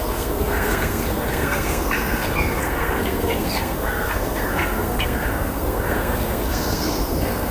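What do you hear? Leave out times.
Crows cawing, many short calls repeated in quick groups over a steady low rumble.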